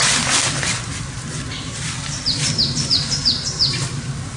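A songbird singing a short phrase of five quick, high, down-slurred notes about two and a half seconds in. There is brief rustling near the start.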